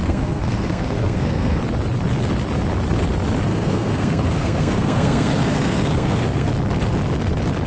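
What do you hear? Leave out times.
Honda TMX 125 single-cylinder motorcycle engine running steadily at high revs at speed, under loud wind rush on the microphone.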